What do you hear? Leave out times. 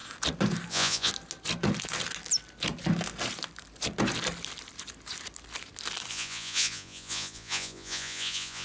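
Hands squeezing and kneading glossy slime mixed with small foam beads and glitter, giving a dense run of short squelching crackles and pops.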